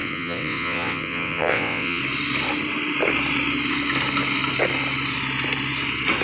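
Mini excavator's diesel engine running steadily at a distance. Short knocks recur about every second and a half, most likely footsteps on the concrete path.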